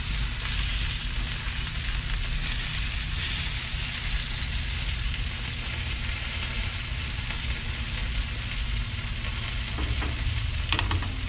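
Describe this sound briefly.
Chicken quarters sizzling on nonstick grill mats over a gas grill's burners.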